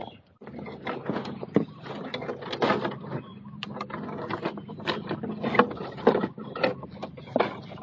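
Irregular crackling and snapping of dry leaves, twigs and bamboo as someone pushes and works through a bamboo thicket, with a brief pause about half a second in.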